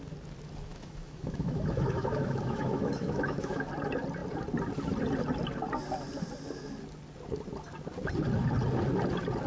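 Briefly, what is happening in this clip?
Scuba diver's exhaled bubbles gurgling out of the regulator in three long bursts, with quieter pauses between them while the diver breathes in.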